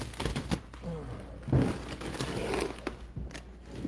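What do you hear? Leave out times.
Plastic stretch wrap crinkling and tearing as it is pulled off a pallet of cardboard boxes, with scattered sharp crackles and knocks.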